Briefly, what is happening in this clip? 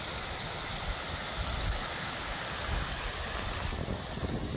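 Wind rushing over the camera microphone.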